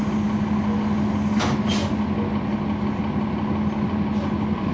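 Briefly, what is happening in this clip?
A 2011 NABI 40-foot transit bus's Cummins ISL9 diesel engine and ZF Ecolife automatic transmission running, heard on board.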